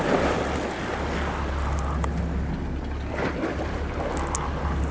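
48 Bertram sportfishing boat's engines running with a steady low hum as the boat backs down, with water churning and splashing at the stern and wind on the microphone.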